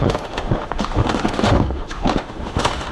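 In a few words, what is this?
food crunching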